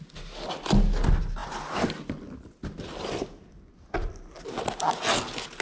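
Cardboard packaging handled and opened by gloved hands: the cardboard boxes slide, scrape and rustle irregularly, with a dull thump about half a second in.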